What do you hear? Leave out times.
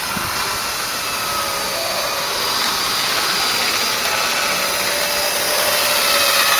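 HO-scale model diesel locomotives running on sectional track.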